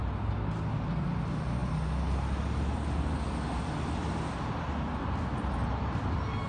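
City road traffic: cars and buses driving past, a steady low rumble of engines and tyres.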